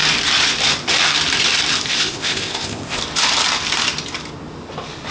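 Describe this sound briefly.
Aluminium foil crinkling and crumpling as it is wrapped and pressed around a potato.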